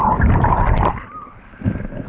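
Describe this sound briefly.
Muffled underwater churning and bubbling as the microphone is plunged into a canyon pool; the bright rushing-water hiss is cut off.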